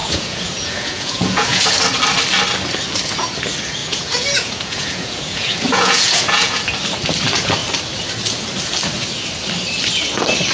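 Goat bleating, loudest once about six seconds in, with shorter, fainter sounds around one and a half seconds in and near the end.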